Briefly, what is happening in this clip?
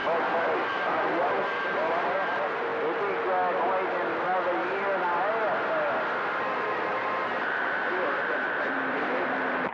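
CB radio receiver audio on channel 28: garbled, hard-to-make-out voices of distant stations coming through a hiss of static, with steady whistle tones over them.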